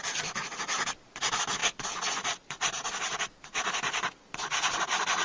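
Pencil scratching across paper in about six writing strokes, each under a second long, with short pauses between them.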